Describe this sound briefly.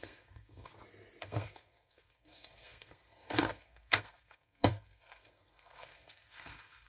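Hands handling parts on a workbench.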